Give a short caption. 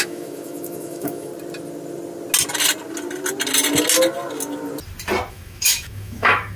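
Metal clinks and knocks of idler pulleys, nuts and brackets being handled and pulled off a steel mower deck.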